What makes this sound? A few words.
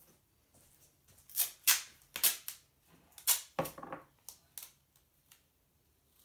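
masking tape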